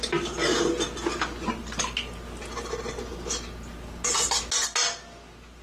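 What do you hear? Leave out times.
Stainless steel mixing bowl, upturned as a lid, clanking and scraping against a metal pan as it is pried off with oven mitts.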